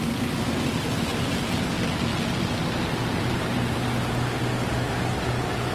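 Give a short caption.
Case IH combine harvester running steadily.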